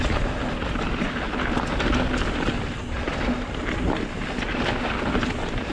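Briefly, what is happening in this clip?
Mountain bike riding fast down a dirt trail: tyres rolling over dirt and rocks, with wind rushing over the microphone. A steady rumbling noise and a low steady buzz break off briefly a few times.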